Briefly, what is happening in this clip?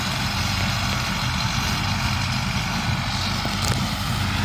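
Farm tractor engine running steadily while mowing grass, its pitch wavering a little.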